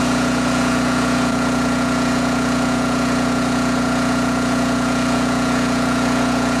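Hot air rework station handpiece blowing steadily, a hum with a faint higher whine over a hiss of air, as it heats an EEPROM chip to melt its solder for removal.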